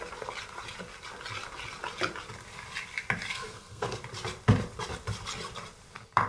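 Wire whisk stirring chocolate cake batter in a plastic bowl, a quick scratchy, scraping rhythm of strokes. There are two sharper knocks in the second half, the louder one at about four and a half seconds in.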